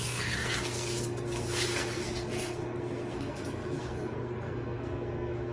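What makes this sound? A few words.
wallpaper tools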